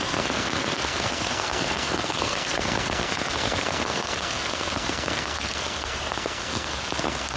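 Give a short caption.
Steady rain falling on broad, wet leaves.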